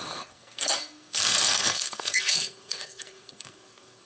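Ice cubes clinking against a glass tumbler: a loud clatter about one and a half seconds in, then a few lighter clinks.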